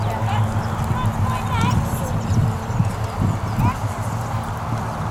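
A horse's hooves thudding on the ground a few times at an irregular pace, over a steady low rumble.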